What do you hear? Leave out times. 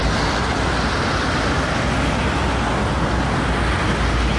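Street traffic: vehicles passing with steady road noise and a low engine rumble.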